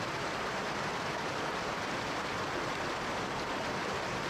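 Steady rush of river water spilling over a low weir and flowing past.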